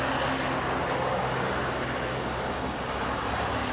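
Hot oil sizzling and bubbling in small kadais as rice-flour batter deep-fries, over a steady low rumble.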